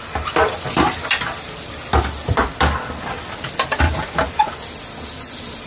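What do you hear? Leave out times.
Tap water running faintly into a stainless steel sink while a plastic cutlery tray is rinsed, with scattered knocks and clatters of the tray being handled against the sink.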